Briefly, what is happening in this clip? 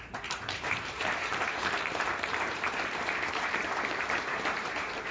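Audience applauding.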